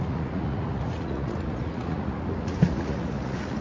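Steady low rumble of outdoor wind on the microphone, with one short thump about three quarters of the way through.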